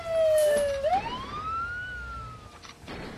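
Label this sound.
siren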